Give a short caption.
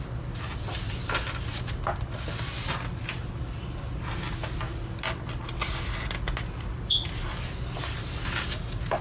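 Pages of a large paperback coloring book being turned and pressed flat by hand: soft paper rustling with several short sharp taps.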